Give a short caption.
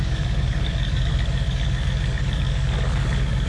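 Tracked Bombardier snow coaches idling, a steady, loud low engine rumble.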